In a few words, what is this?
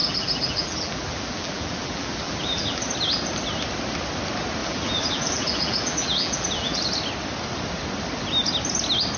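songbird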